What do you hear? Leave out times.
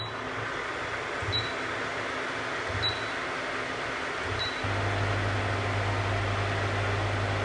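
Induction cooker converted into an induction heater being switched on: its control panel gives a series of short single beeps as the buttons are pressed.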